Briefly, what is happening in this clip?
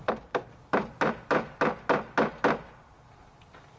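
Hammer tapping a glued wooden dowel into a hole in a wooden cabinet cap.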